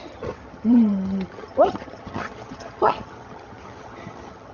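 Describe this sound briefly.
Steps crunching in fresh snow.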